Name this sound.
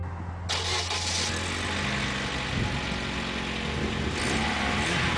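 car engine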